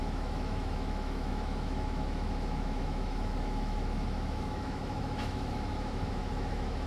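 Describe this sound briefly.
Shopping-mall ambience by a bank of lifts.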